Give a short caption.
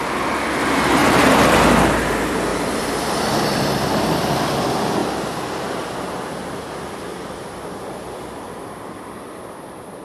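Road traffic: a vehicle passes close by.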